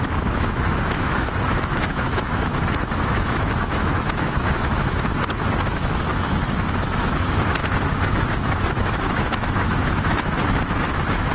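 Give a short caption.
Steady wind rush on the microphone of a moving Honda Splendor NXG 100 cc motorcycle, with the bike's small single-cylinder four-stroke engine running at a steady cruise beneath it.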